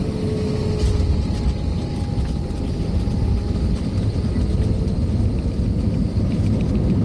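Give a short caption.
Jet airliner cabin noise on final approach: the steady drone and whine of the engines and airflow.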